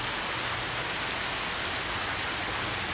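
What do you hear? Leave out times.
Water leaking through and spilling over the wooden top gates of a canal lock, splashing steadily into the lock chamber below.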